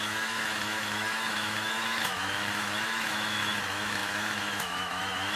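Gasoline backpack atomizer (mist blower) running steadily at high throttle: the buzz of its two-stroke engine under a steady high fan whine, with slight wavers in engine speed and a couple of brief clicks.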